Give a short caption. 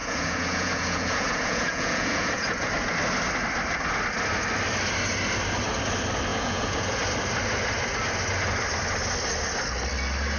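Shantui SD16E crawler bulldozer's diesel engine running steadily under load as the dozer pushes and spreads soil.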